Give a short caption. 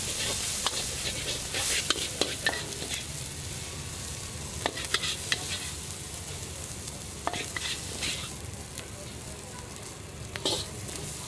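Char kway teow noodles sizzling in a hot wok while a metal spatula scrapes and clanks against the wok many times at an irregular pace.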